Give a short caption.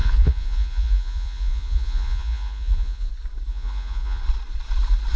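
A snowboard sliding and carving through snow, its base and edges hissing and scraping in waves as the rider turns, over a steady low rumble of wind on a helmet-mounted camera's microphone.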